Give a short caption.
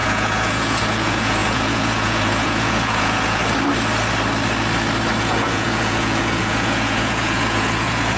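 1998 JCB 210S Series II backhoe loader's four-cylinder Perkins diesel running steadily while the backhoe arm digs and swings.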